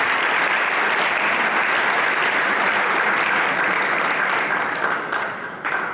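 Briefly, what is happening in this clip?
Spectators applauding after a point in a table tennis match.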